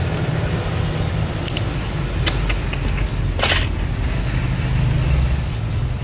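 Scattered small clicks and taps, the sharpest about three and a half seconds in, over a steady low hum.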